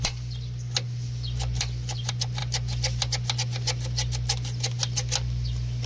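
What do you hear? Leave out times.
Aerosol lubricant sprayed in a string of short hissing bursts onto a rusty, sticking hood latch, over a steady low hum.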